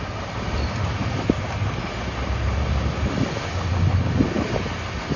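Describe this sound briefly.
Heavy diesel earthmoving machinery running steadily, with scattered short knocks and clatter.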